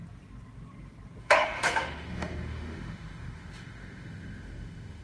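Kitchenware set down with two sharp clatters on a hard countertop, each with a short ring, followed by a lighter clink, over a steady low hum.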